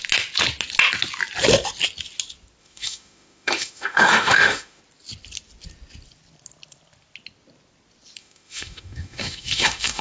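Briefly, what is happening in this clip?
Clear slime being pressed and kneaded by hand into loose glitter and crushed makeup powder, giving bursts of dense crackling and crunching. Scattered clicks follow.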